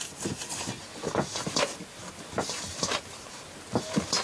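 Hands kneading bread dough in a stainless steel bowl: soft, irregular pats, squishes and light knocks, a few a second.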